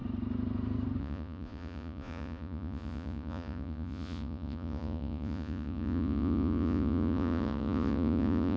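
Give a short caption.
Yamaha XTZ 750 Super Ténéré parallel-twin engine pulling at low revs on a muddy trail.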